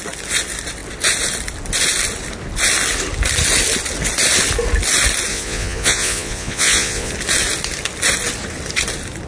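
Footsteps crunching through thick dry fallen leaves at a steady walking pace, a little more than one step a second.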